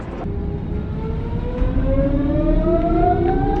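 Electric train's traction motors whining as the train accelerates, several tones climbing together steadily in pitch and levelling off near the end, over a low running rumble.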